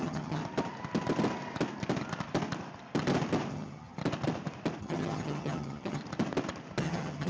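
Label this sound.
fireworks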